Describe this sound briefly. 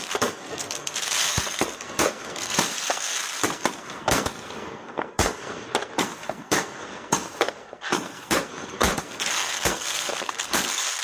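Aerial fireworks going off.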